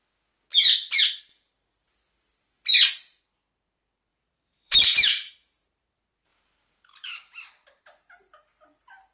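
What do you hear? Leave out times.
Rose-ringed (ringneck) parakeet giving short, harsh, high-pitched calls in about ten bursts, each of one call or a quick run of two to four, with silent gaps between.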